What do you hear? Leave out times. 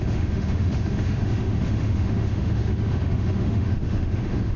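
Loaded tank cars of a freight oil train rolling past close by: a steady low rumble of steel wheels on the rails.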